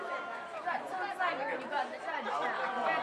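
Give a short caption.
Several people talking at once close by: spectators chattering at a football game, voices overlapping without a break.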